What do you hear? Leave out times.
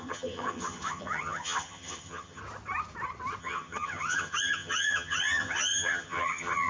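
Newborn puppies whimpering and squealing in rapid, high-pitched cries that come in several loud bursts.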